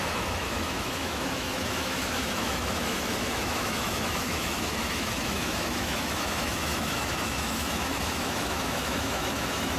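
Freight train of China clay bogie tank wagons rolling past at speed: a steady, loud rumble of steel wheels on the rails.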